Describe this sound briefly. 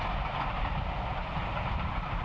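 Steam train running with a steady low rumble.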